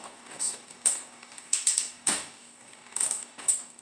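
Beyblade spinning tops battling in a plastic stadium: sharp plastic clacks at uneven intervals as the tops knock into each other and the stadium wall, over a faint steady hum from a spinning top.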